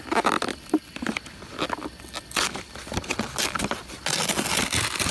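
Plastic wrap and lid of an instant noodle cup being torn and peeled open: irregular crinkling and crackling, with one sharp snap about two and a half seconds in and a dense stretch of crackling near the end.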